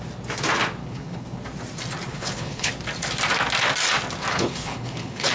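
Thin white reflector sheet from an LED TV's backlight rustling and crinkling in several bursts as it is handled and lifted off the LED strips, loudest about three and a half seconds in.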